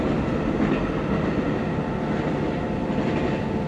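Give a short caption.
Freight train of covered hopper wagons rolling past at close range.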